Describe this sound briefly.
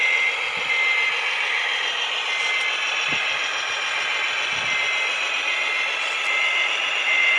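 RC model dump truck running with its reversing beeper sounding a steady repeated high beep, over continuous mechanical running noise.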